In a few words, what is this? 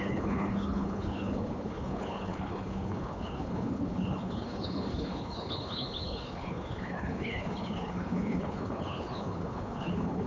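birdsong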